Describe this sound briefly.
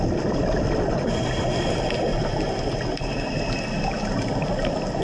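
Scuba breathing heard underwater: a diver's regulator hissing on each breath, with bubbling and gurgling from exhaled air, over steady water noise.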